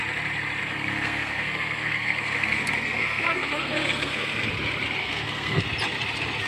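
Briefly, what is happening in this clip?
27 hp VST Shakti MT 270 compact tractor's diesel engine running steadily under load as it pulls a disc plough through dry soil.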